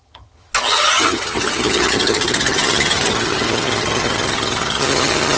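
A steady noise cuts off. About a second later an engine cranks, catches and settles into steady running, its note changing about four and a half seconds in.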